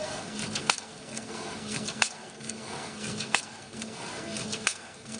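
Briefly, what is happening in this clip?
Automatic doypack pouch packing machine running.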